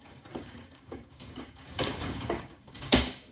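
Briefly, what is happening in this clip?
Stiff electrical cables being handled and bent inside an open breaker panel: irregular rustling and scraping, with scattered small clicks and knocks.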